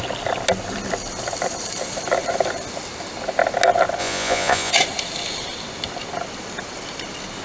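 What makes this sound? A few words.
speargun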